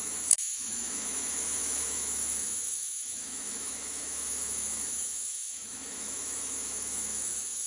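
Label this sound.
paint sprayer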